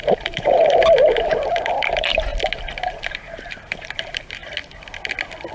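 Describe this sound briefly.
Underwater sound through a submerged camera: a steady crackle of sharp clicks.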